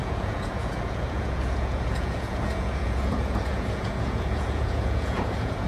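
Class 90 electric locomotive moving past, a steady low electric drone with track noise and a few faint clicks of wheels on rails.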